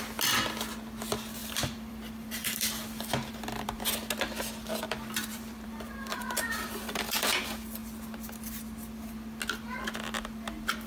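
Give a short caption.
Clear hard-plastic RAM packaging being handled and opened: irregular sharp clicks and crackles of the plastic case, over a steady low hum.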